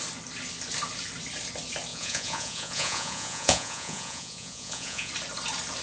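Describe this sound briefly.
Water running from a tap, steady.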